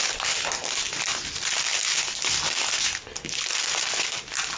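Plastic crinkling in uneven bursts as a strip of small sealed bags of diamond-painting drills is handled and laid out, dropping away briefly twice in the second half.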